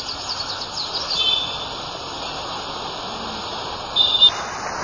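Dead air on a live broadcast link: a faint steady background hiss from the remote feed, with a few faint high chirps near the start and again about four seconds in.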